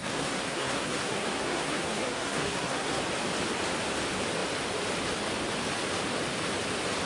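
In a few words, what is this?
river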